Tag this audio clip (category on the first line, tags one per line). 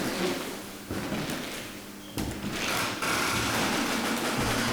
Soundscapes > Indoors
floor
old
squeaky
staircase
wood